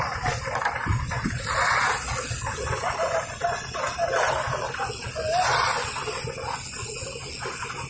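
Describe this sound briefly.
Concrete mixer drum churning wet concrete.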